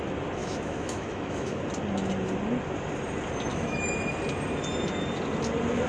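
Steady rushing background noise with a few faint short tones over it.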